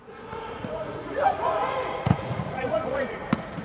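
Football players shouting and calling to each other on the pitch, with no crowd noise, and the ball struck twice with sharp thuds, about two and a quarter and three and a half seconds in.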